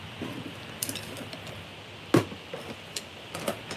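A few light clicks and taps, with one sharp knock a little past the middle as the loudest sound, over quiet room tone.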